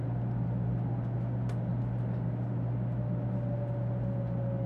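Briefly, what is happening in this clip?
Cabin noise inside a 500 series Shinkansen pulling into a station: a steady low hum and rumble with several slowly falling whines as the train slows.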